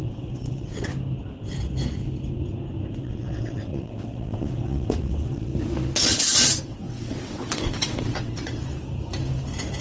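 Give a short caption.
Metal clinks and knocks of foundry tools over the steady hum of a gas furnace burner, during a copper and zinc melt for navy bronze.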